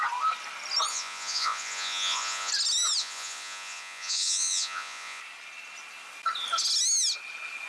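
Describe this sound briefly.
Wood ducks calling.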